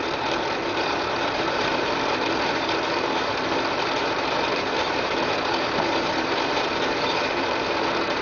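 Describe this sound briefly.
Small film projector running, its motor and film-advance mechanism making a steady mechanical whirr.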